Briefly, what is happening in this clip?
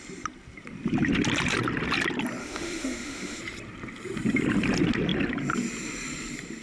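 A scuba diver breathing through a regulator underwater.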